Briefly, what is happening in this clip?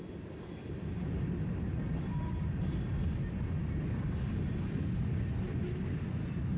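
Freight train cars rolling past.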